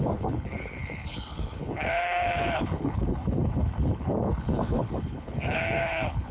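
Sheep bleating: two long, wavering bleats about two and five and a half seconds in, with shorter high-pitched calls around them, over a low rumble of wind on the microphone.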